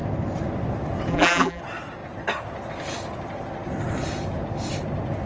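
Inside a moving MAN shuttle bus: steady engine and road rumble. About a second in, a short loud sound falls steeply in pitch, and after it the rumble drops and stays quieter for a couple of seconds before it rises again.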